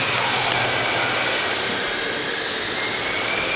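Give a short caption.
Small electric RC foam plane's motor and propeller whining as it flies, the pitch slowly rising and falling with the throttle.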